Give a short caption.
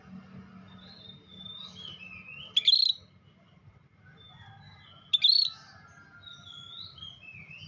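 Scaly-breasted bulbul calling.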